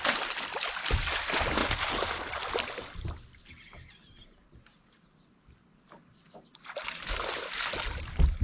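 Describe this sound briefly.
Water splashing and sloshing as a hooked smallmouth bass thrashes at the surface beside a bass boat. It comes in two spells.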